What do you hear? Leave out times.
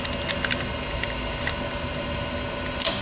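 Scattered sharp clicks and knocks of hands handling the parts under an industrial sewing machine.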